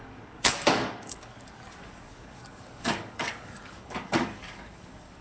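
Slingshot shots: sharp cracks of the rubber-band release and the steel ball striking, two loud ones close together under half a second in with a short ringing tail and a smaller one after, then another group of three to four cracks about two and a half to four seconds in.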